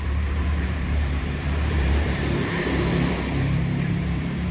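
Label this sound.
engine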